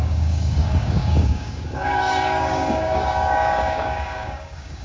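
Diesel locomotive air horn sounding a multi-note chord: a brief note at the start, then a longer blast from about two seconds in that lasts over two seconds. A heavy low train rumble is strongest in the first second and a half.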